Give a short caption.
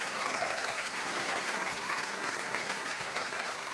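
Large audience applauding.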